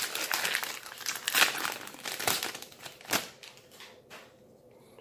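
A Magic: The Gathering booster pack's foil wrapper being torn open and crinkled by hand, a dense crackling that dies away after about three and a half seconds.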